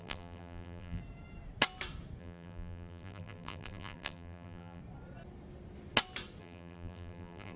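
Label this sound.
rifle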